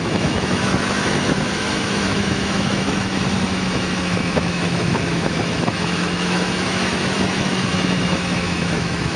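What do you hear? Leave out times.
Motorcycle engine running under way, heard from the rider's seat with wind rushing over the microphone.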